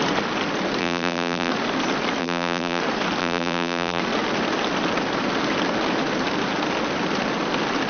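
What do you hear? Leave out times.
Steady rain falling, a continuous even hiss.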